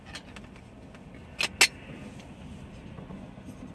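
A fresh, vacuum-sealed tin of pipe tobacco being opened: two sharp metallic pops close together about one and a half seconds in as the lid's seal breaks, with light clicks of handling the tin around them.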